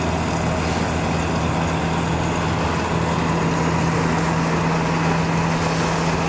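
GAZelle van's engine and road noise heard from inside the cab while driving at a steady speed: an even, low drone that holds one pitch throughout.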